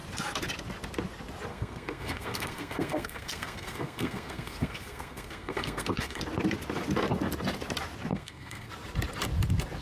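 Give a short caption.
Scattered light knocks, taps and rustles of hands and bare feet working on a frame of wooden poles lashed with rope.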